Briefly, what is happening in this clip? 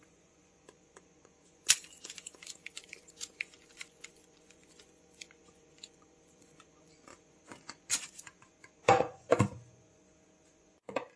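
Balloon whisk beating a thick, creamy kulfa mixture in a bowl.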